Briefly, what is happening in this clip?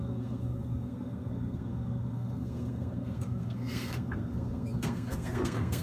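Elevator car running, a steady low hum and rumble inside the small steel cab.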